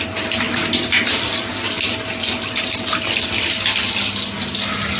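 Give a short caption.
Handheld shower head running, water spraying steadily into a bathtub with scattered small splashes.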